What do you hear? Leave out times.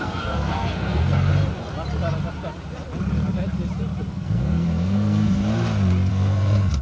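Off-road competition buggy's engine revving hard under load as it drives up a muddy slope.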